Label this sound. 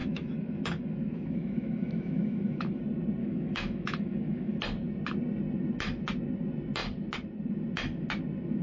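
hammer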